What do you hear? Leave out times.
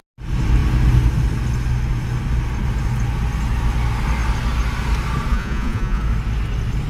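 Steady road and engine rumble inside a moving car's cabin.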